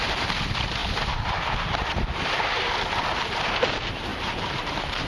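Wind buffeting the microphone: a steady rushing noise with a low rumble.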